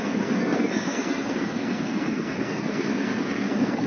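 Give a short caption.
Boat engine running steadily with a low hum, under a rushing noise of wind and water.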